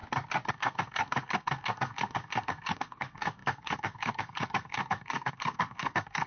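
PM10-series automatic punch card punching machine punching holes in a mylar knitting-machine punch card in rapid succession: an even run of sharp clicks, about seven or eight a second, as it punches a line of holes. The clicking stops abruptly at the end.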